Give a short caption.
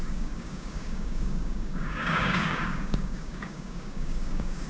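Slow, quiet breathing close to the microphone.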